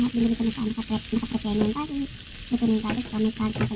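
Shell-on shrimp sizzling in a hot frying pan as a wooden spatula stirs and turns them: a steady frying hiss with a few short scrapes. Under it, a low pitched sound comes in short repeated pulses.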